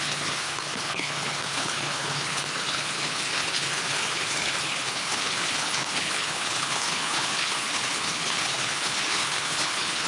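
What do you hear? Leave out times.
Steady rain falling on forest leaves.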